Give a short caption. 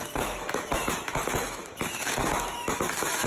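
Aerial fireworks going off in rapid succession: a dense, continuous barrage of bangs and crackles.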